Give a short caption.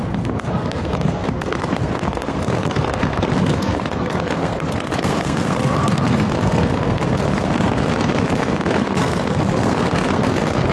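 Large aerial fireworks display.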